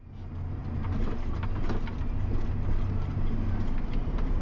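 John Deere 7250R's six-cylinder diesel engine running steadily with a deep hum, heard from inside the cab while driving over rough stubble ground. Short knocks and rattles break through it. The sound fades in from a brief low point in the first second.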